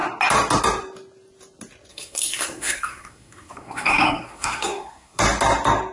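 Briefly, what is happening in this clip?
Eggs being cracked and broken open over a glass mixing bowl: short taps and shell crackles in about five bursts, with quiet gaps between them.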